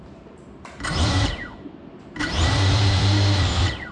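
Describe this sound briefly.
Cinewhoop quadcopter's brushless motors and ducted props spinning up in short bursts while the crashed drone sits on the floor.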